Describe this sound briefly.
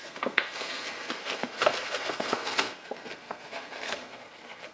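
Whole wheat flour being scooped by hand from a paper flour bag with a measuring cup: the paper bag rustling and utensils scraping and clinking against plastic cups and a bowl, in an irregular run of small knocks and scrapes.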